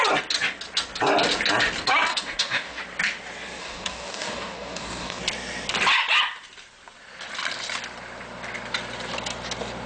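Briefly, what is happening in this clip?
A dog barking in bouts at a teasing squirrel.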